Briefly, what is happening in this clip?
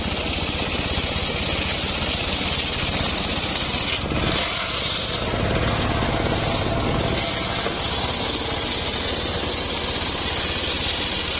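Homemade circular sawmill running steadily, its large blade ripping a teak log lengthwise.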